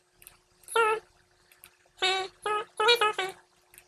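Sped-up speech from fast-forwarded playback: a voice turned into a handful of short, squeaky, high-pitched syllables with quiet gaps between them, over a faint steady hum.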